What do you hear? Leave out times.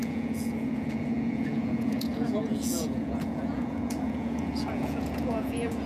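Cabin sound of a Class 156 Super Sprinter diesel multiple unit under way: a steady drone from the underfloor diesel engine over the continuous rumble of wheels on rail, with scattered clicks and rattles.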